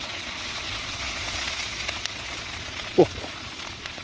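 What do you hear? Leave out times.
Peppered steaks sizzling in an extremely hot frying pan as they are lifted out with a spatula.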